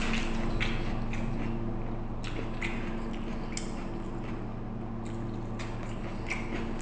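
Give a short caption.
Close-up eating sounds: wet squishing of rice and curry worked by hand on a plate, with scattered smacks and clicks of chewing. A steady low hum runs underneath.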